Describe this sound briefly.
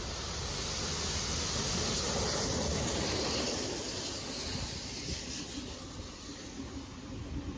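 Heritage steam train 3801 passing through the station, with its wooden-bodied passenger carriages rolling along the rails.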